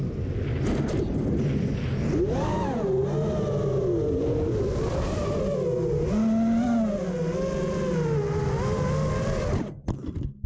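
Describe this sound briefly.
FPV racing quadcopter's brushless motors and propellers whining, the pitch rising and falling with throttle through flips and low passes, heard from the onboard camera with wind noise.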